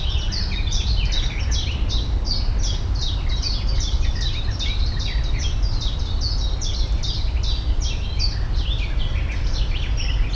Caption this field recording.
04:30 Berlin, Wuhletal - Wuhleteich, wetland